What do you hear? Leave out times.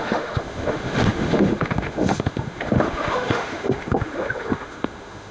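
Light, irregular knocks and rustles from a plastic kayak and its seated paddler shifting about on the water.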